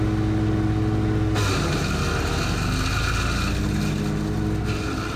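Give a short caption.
Wood chipper powered by a Honda GX390 single-cylinder four-stroke engine, running hard while leafy branches are fed in and chipped. The engine note sags and wavers several times under the load, with rough noise from the wood being shredded.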